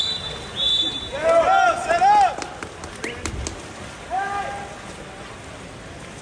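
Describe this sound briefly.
Shouts from coaches and spectators around a water polo game, too distant to make out as words, over the constant wash of the pool.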